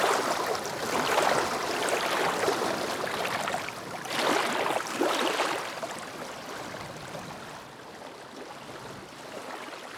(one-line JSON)
{"title": "Lac Butgenbach, Belgique - Small waves on the lake", "date": "2022-01-05 11:20:00", "description": "Windy snowy day.\nTech Note : Sony PCM-D100 internal microphones, wide position.", "latitude": "50.43", "longitude": "6.24", "altitude": "553", "timezone": "Europe/Brussels"}